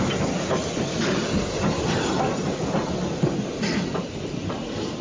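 Ivatt Class 2 tank steam locomotive moving slowly past at close range, a steady hiss of steam with a few metallic clanks.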